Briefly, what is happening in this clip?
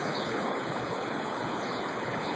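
Steady rushing noise of ocean surf breaking on the nearby shore, with a few faint bird chirps.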